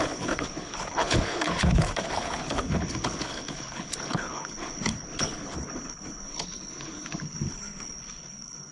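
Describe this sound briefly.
Paddle strokes and splashes as a fishing kayak is paddled along, with hollow knocks of the paddle against the plastic hull.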